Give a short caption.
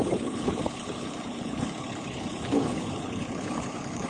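John Deere 5105 tractor's three-cylinder diesel engine running steadily and getting louder as its front loader works.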